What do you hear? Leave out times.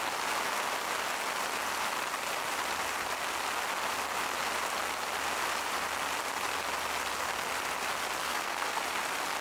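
Torrential rain falling steadily, a dense, even hiss of drops that holds at one level throughout.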